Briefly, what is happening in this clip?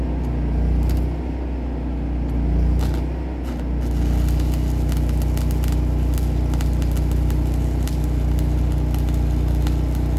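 Arc welding on a steel tank: a continuous electric crackle and sizzle over a steady engine drone.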